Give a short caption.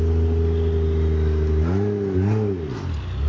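Toyota 1JZ-GTE twin-turbo straight-six in a BMW E46, heard from inside the cabin while driving, its revs rising and falling again and again.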